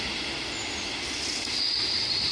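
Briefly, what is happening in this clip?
Steady outdoor background hiss.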